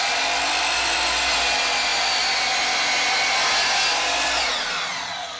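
DeWalt DW716 12-inch miter saw switched on and running at full speed while cutting a miter through a wooden board, a steady whine. About four and a half seconds in it is switched off and the blade winds down, its pitch falling as it fades.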